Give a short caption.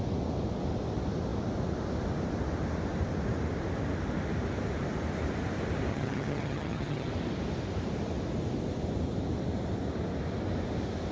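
Ocean surf breaking on a sandy beach: a steady wash of waves.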